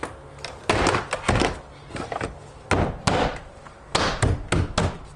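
Hand blows knocking a BMW E90 door trim panel onto the door, a series of dull thunks at an uneven pace as its metal push clips are driven into place.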